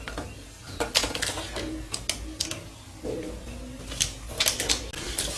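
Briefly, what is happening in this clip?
Irregular clicks and crackles of a plastic-wrapped car amplifier being handled and turned over, its protective film crinkling under the fingers.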